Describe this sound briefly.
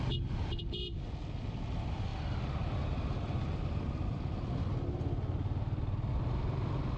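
Motorcycle riding at low speed on a rough, potholed road, a steady rush of engine and wind noise.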